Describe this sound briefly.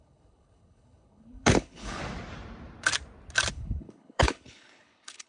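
An original Winchester Model 1901 10-gauge lever-action shotgun fired several times, each heavy boom trailing off in a long echo. Sharp metallic clacks of the lever being worked to eject and chamber shells come between the shots.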